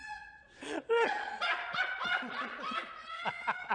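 A man laughing hard: long drawn-out 'haaa' laughs that break into short 'ha' bursts, coming quicker near the end.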